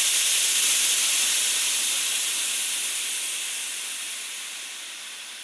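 Steam hissing steadily, starting abruptly and fading slowly away.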